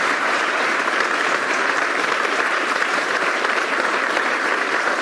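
Audience applauding steadily: dense, sustained clapping from a large crowd.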